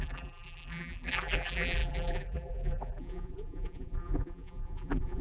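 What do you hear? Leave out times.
Water splashing and sloshing, with wind rumbling on the microphone and scattered knocks.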